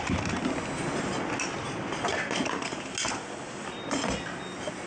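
Hollow plastic casing pieces knocking and clicking against each other and the steel tank as they are handled and fitted together, about half a dozen sharp clicks spread unevenly over the few seconds.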